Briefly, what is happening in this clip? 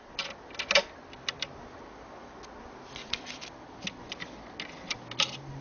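Irregular clicks, taps and light knocks from handling an antique wooden sewing-machine case and its small metal key on a string.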